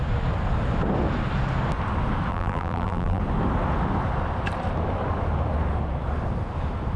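Wind rumbling over the microphone and the hum of the ride while cycling along a road, steady throughout, with a brief click about two seconds in and a short high chirp near five seconds.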